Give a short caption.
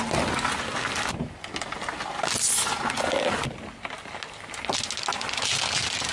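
A car tyre rolling over and crushing small objects one after another, such as foil pâté tins and sticks of chalk: a series of about ten bursts of cracking and crunching with short pauses between.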